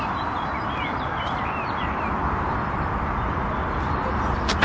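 Wind rushing on the microphone as a steady low noise, with small birds chirping in the first half and a single sharp knock about four and a half seconds in.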